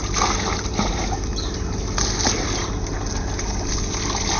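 Water poured from a plastic bowl splashing into a large steel basin, then trickling.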